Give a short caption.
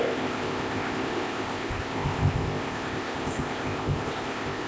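Steady background noise with a faint low hum, broken by a few short, low thumps.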